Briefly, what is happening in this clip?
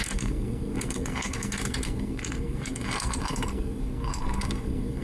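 Small steel ball rolling and clicking against the walls of a 3D-printed plastic maze as it is tilted by hand.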